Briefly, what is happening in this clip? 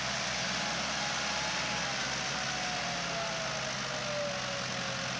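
Massey Ferguson 385 tractor's diesel engine running steadily under a heavy load while pulling a loaded trolley, with a thin whine that slowly falls in pitch.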